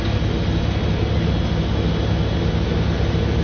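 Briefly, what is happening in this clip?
MAN 18.240 bus's six-cylinder diesel engine and drivetrain running while the bus is under way, heard from inside the saloon.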